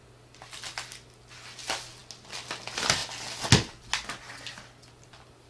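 Crinkling and rustling of packaging being handled and pulled off a heated ration pouch, in irregular bursts with a few small clicks and one sharp click a little past the middle.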